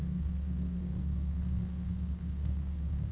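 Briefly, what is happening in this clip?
Ikarus C42 microlight's engine running steadily in flight, a loud, even low drone heard from the cockpit.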